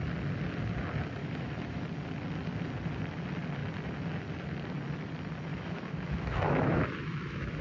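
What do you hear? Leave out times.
Car cabin noise while driving: a steady low rumble of engine and tyres on the road.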